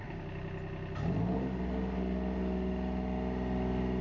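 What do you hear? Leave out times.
Combustion engine of an Upright LX50 4x4 rough-terrain scissor lift running steadily while the platform is raised.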